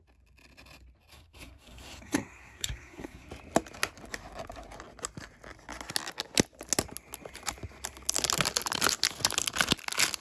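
A trading card hanger box being torn open by hand, its packaging ripping and crinkling in scattered short rustles and clicks, then a denser, louder spell of tearing and crinkling from about eight seconds in.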